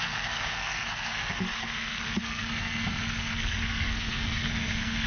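Fish frying in hot oil: a steady sizzle, with a low steady hum underneath.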